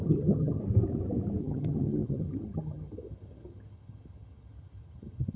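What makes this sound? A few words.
underwater water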